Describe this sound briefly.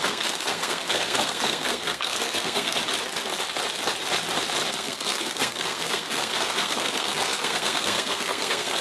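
Plastic grow bag crinkling as it is kneaded and tumbled, with the straw pellets and grain spawn inside shifting and rustling: mixing the spawn through the substrate. A dense, steady crackle throughout.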